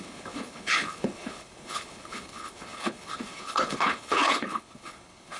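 Static grass fibres being stirred and rubbed together in a plastic tub, with a small screwdriver and by hand: a run of short dry scratching and rustling strokes, loudest about three and a half seconds in.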